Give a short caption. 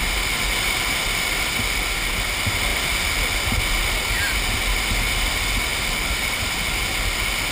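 Flash-flood water rushing and churning through a desert wash, a steady, even rush of muddy floodwater.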